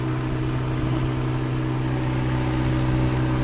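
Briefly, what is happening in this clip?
Honda Civic's electric radiator fan running with the ignition on and the engine off: a steady hum with the rush of air. The fan is wired direct at the thermoswitch socket, so it runs continuously instead of switching on and off with coolant temperature.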